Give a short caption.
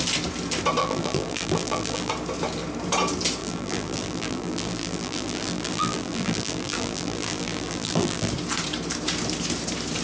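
Four-week-old Doberman puppies' claws clicking and pattering on a vinyl tile floor as they scramble about, with a few short high squeaks and whimpers from the puppies.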